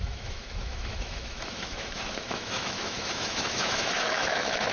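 G-scale model diesel locomotives pushing a snowplow through deep snow, a busy whirring and crackling of the train's motors, wheels and plowed snow growing louder as it comes close, loudest near the end.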